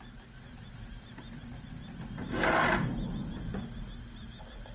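Handheld 3D pen's extruder motor whirring steadily while feeding filament, with a brief loud hiss of noise about two and a half seconds in.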